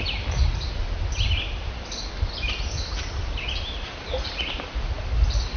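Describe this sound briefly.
Birds chirping in the woods: many short, high, repeated chirps over a steady low rumble.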